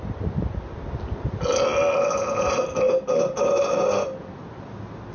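A man's long burp, about two and a half seconds, starting one and a half seconds in and breaking up briefly a couple of times near its end, brought on by drinking a bottle of tap water.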